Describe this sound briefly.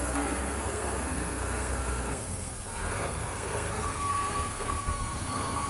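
C11 tank steam locomotive standing with steam up, giving a steady hiss over a low rumble.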